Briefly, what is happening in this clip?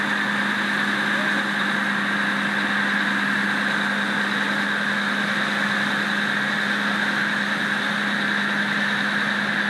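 Volkan aerial fire truck's engine running steadily while its aerial ladder is being worked, with a steady whine above the engine note.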